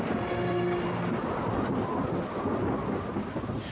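Thunder rumbling with rain: a storm sound in a documentary soundtrack.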